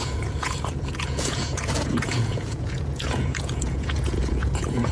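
Burger being handled in a paper-lined foam tray: scattered soft clicks and paper rustles over a low steady hum.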